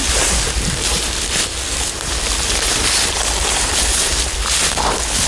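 Footsteps and rustling in forest leaves and undergrowth, in irregular scuffs and crackles over a steady low rumble.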